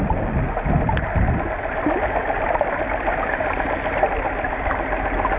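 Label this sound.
underwater water noise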